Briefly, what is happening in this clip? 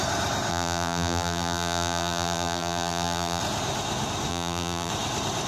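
Engines of heavy tracked vehicles running steadily as an even drone.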